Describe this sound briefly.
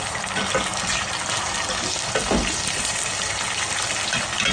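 Raw boneless chicken pieces sizzling in hot oil in an aluminium pot, just put in to fry, stirred with a wooden spoon.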